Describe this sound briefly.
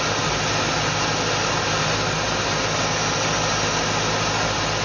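Steady drone of a light aircraft's piston engine and propeller in cruise flight, heard from inside the cabin of a chase plane, with a strong low hum underneath.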